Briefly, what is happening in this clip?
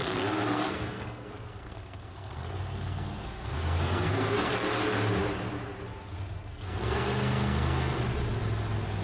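Monster truck engine revving hard in repeated surges, its pitch rising and falling with each blip of the throttle, as the truck drives over a row of crushed cars.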